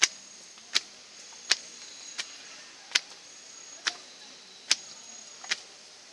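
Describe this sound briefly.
Footsteps on stone steps.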